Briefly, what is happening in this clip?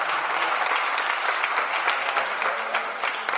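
Audience applauding.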